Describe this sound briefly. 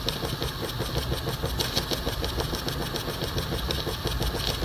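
Microcosm M82 flame-eater (vacuum) model engine running, its valve and beam linkage ticking in a fast, even rhythm.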